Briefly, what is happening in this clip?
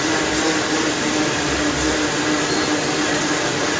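Bicycle rollers spinning under a mountain bike's tyres as the rider pedals.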